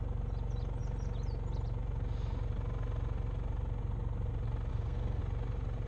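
Steady low engine drone from the electrofishing boat's portable generator and outboard motor running together as the boat moves across the pond.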